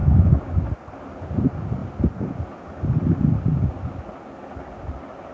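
Low, muffled rumbling on the microphone in three irregular bursts, each about a second long, over a faint steady hiss.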